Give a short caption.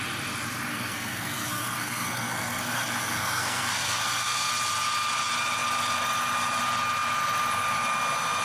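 Small gas turbine of a large radio-controlled scale Eurocopter EC135 model helicopter running with a steady high whine, over the rush of the main rotor.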